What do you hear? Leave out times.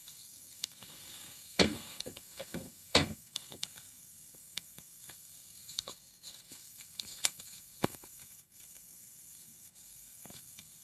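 Scattered sharp clicks and taps from a Samsung Galaxy Golden flip phone being handled, its flip and keypad worked by hand.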